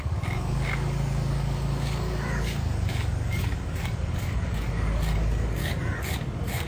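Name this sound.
fish scaler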